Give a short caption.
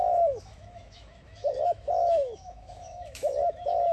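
Spotted dove cooing over and over.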